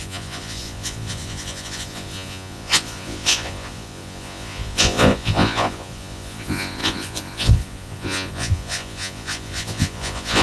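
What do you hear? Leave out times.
Marker nib scratching lightly over small pieces of card stock as they are coloured, broken by several sharp clicks and taps as pens and paper pieces are handled on the desk.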